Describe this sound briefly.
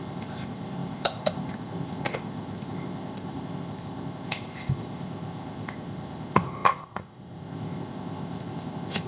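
Knife cutting boiled beets on a wooden cutting board, with scattered light taps and a few sharper knocks of pieces and utensils against the serving dish.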